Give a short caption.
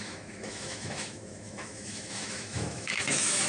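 Sheets of paper being handled and shuffled on a desk.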